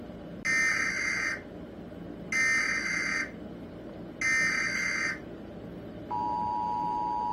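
Emergency Alert System SAME header: three short bursts of buzzing data tone, each about a second long and about two seconds apart. About five and a half seconds in, the steady two-tone EAS attention signal begins.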